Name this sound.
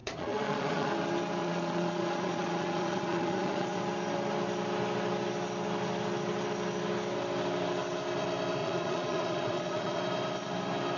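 bandsaw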